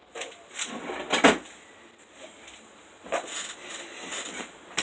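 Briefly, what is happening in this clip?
A person moving about a small room and picking up a mask lens: a few knocks and thuds.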